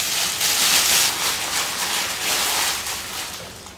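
A thin plastic carrier bag crinkling and rustling as it is pulled down over the head and gathered at the back, dying away near the end.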